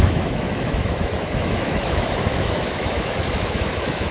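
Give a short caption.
Surf washing up a sandy beach, a steady wash of noise.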